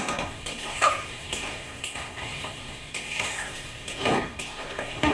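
Flat metal spatula stirring and scraping pieces of lote (Bombay duck) fish around a metal kadai, with the fish frying in spiced onion masala. The scrapes come in repeated strokes, the sharpest about a second in.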